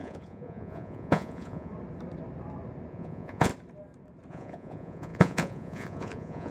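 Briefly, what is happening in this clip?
Partly filled plastic water bottle being flipped and landing hard on the ground, about six sharp knocks.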